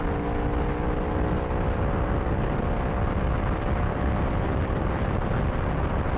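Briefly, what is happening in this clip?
Yamaha R1's crossplane inline-four engine running at a steady cruising speed.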